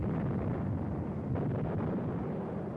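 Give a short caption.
Artillery barrage on an old film soundtrack: a continuous, dense rumble of shellbursts and gunfire, dull with little treble.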